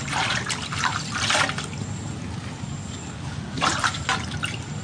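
Water splashing and trickling in a few short, irregular bursts as leafy greens are washed by hand.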